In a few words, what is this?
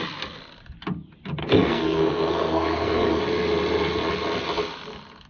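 cordless ratchet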